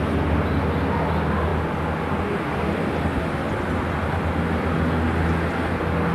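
Steady low outdoor rumble with a faint hum, unchanging throughout.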